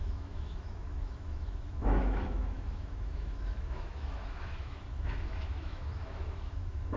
wilwerwiltz, church, bells
In the evening at the Saint-Willibrord church of Wilwerwiltz. In the distance the salarm signal of the closing train way gate, then an approaching train. Then the 19.00 church bells finished by the distant signal horn of the train, a car passing by another train arriving and a boy walking along whistling.
Wilwerwiltz, Kirche, Glocken
Abends bei der Sankt-Willibrord-Kirche in Wilwerwiltz. In der Ferne das Warnsignal der sich schließenden Bahnschranke, dann ein sich nähernder Zug. Dann um 19 Uhr die Kirchenglocken, schließlich das ferne Signal des Zuges. Ein Auto fährt vorbei, ein weiterer Zug kommt an und ein Junge spaziert pfeifend vorbei.
Die Kirche ist Teil des regionalen Kiischpelter Pfarrverbands.
Wilwerwiltz, église, cloches
Le soir à l’église Saint-Willibrord de Wilwerwiltz. On entend dans le lointain le signal d’alerte d’un passage à niveau qui se ferme puis le train qui approche.